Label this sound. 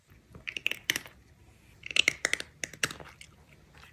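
cat chewing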